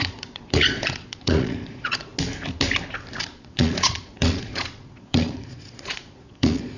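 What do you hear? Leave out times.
Hand glue roller being rolled back and forth through wet glue on a plywood panel.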